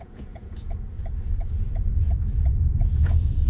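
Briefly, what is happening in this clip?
Low rumble of a new Toyota Harrier hybrid driving, heard inside its cabin.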